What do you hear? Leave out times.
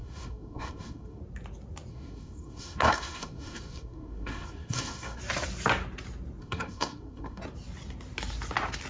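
Clear plastic sleeves and paper cash envelopes being handled and slid about, crinkling and rustling, with a few sharp taps.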